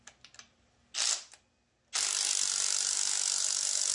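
A handheld power tool on a cylinder-head bolt of a GM 5.3 LS V8. It gives a short burst about a second in, then runs steadily from about two seconds in without breaking the bolt loose.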